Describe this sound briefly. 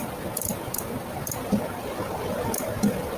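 Computer mouse clicking: a dozen or so short, light clicks at irregular intervals, faint against a quiet room.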